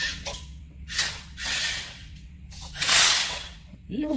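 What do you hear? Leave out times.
Electric motors and gear trains of a homemade 8x8 WPL-based RC truck running in several short bursts of throttle, with a ratcheting, clicking sound from the drivetrain. The builder puts the clicking down to the rear axle and its used parts.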